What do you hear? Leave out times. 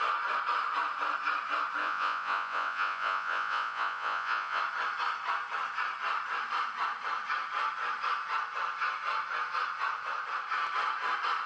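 Model steam locomotive's sound decoder playing rhythmic steam chuffing through its small speaker as the engine runs.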